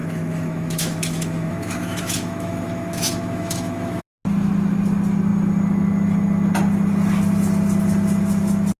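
Metal teaspoons clinking lightly against each other as sticky choux dough is scraped off onto a baking tray, several small separate clicks over a steady low hum. About halfway the sound cuts out for a moment, and the hum is then louder with only a couple of faint clicks.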